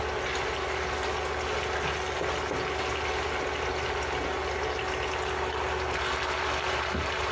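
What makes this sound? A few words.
frying pan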